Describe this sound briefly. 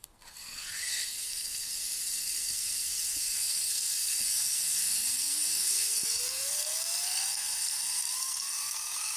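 Karsten Gintschel "Tornado" model steam turbine starting up.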